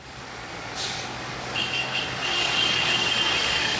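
Steady road-traffic-like ambient noise with a low hum, fading in at the start. A high steady whine joins about two seconds in.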